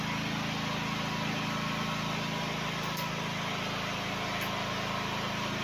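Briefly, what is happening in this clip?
A motor running steadily, a low even drone at a constant pitch.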